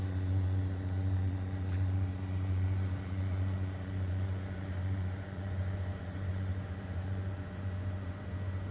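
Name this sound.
blower fan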